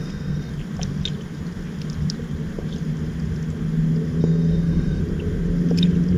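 Muffled underwater ambience picked up by a submerged camera: a low rumble with a steady hum that grows louder in the second half, and scattered faint clicks.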